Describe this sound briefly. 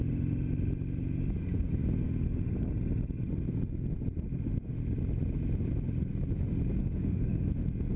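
Harley-Davidson Sportster Iron 883's air-cooled V-twin engine running under way on the road.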